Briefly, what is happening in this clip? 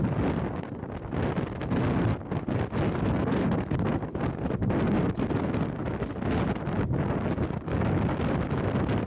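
Wind buffeting a microphone held out of a moving train's carriage window, over the running noise of a train hauled by two steam locomotives.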